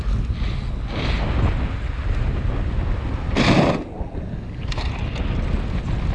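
Wind buffeting a helmet-mounted action camera's microphone at riding speed, over the steady rumble of mountain-bike tyres rolling on a dirt jump line. A short, loud burst of noise about three and a half seconds in.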